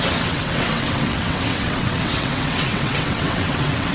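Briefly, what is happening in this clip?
Sawmill machinery running: lumber conveyor chains and rollers clattering steadily, with an occasional sharp knock.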